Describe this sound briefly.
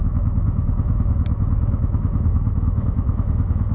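Motorcycle engine running steadily under way on a dirt and gravel track, heard from the rider's own bike.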